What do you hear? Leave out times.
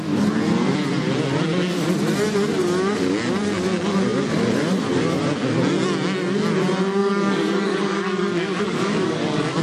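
Several motocross bikes racing past, their engines revving hard and easing off, the pitch rising and falling with the throttle as bikes overlap.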